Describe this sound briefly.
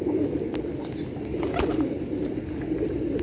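A flock of domestic pigeons cooing steadily together while they feed, with a few short sharp knocks now and then.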